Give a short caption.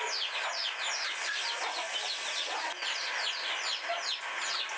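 Chicks peeping: many short, high, downward-sliding peeps overlapping in an unbroken stream.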